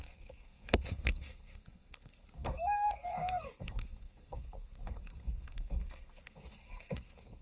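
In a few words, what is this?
kayak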